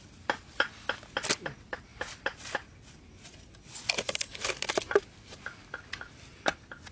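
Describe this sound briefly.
Knife chopping and tapping on a wooden board in short, irregular runs of sharp knocks.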